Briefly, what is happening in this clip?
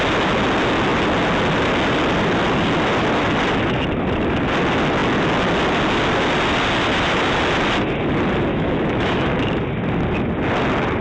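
Loud, distorted rush of wind and airflow over the onboard camera microphone of an EasyStar II RC plane in flight.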